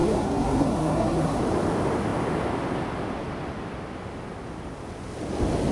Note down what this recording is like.
At the beach, Sound of the waves, Zoom H2n MS+XY